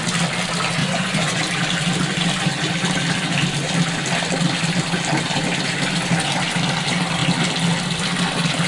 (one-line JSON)
{"title": "alto, small fountain on the way to chapell s. sebastino", "date": "2009-07-26 18:57:00", "description": "an old fountain at the foot path to thechapell san sebastino\nsoundmap international: social ambiences/ listen to the people in & outdoor topographic field recordings", "latitude": "44.11", "longitude": "8.00", "altitude": "650", "timezone": "Europe/Berlin"}